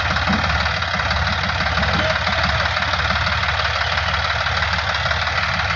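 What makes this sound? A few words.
tractor engine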